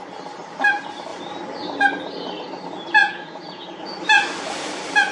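Common moorhen calling: five short, loud, clipped notes about a second apart, over faint background chirping and a brief hiss near the end.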